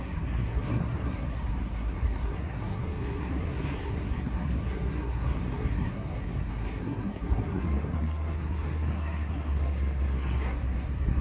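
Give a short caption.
Car interior road noise while driving.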